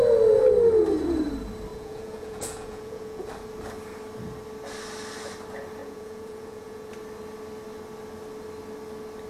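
Trolleybus traction motor whine falling steadily in pitch and fading out as the trolleybus brakes to a stop. It is followed by a steady electrical hum from the standing trolleybus, a few faint clicks and a short hiss about five seconds in.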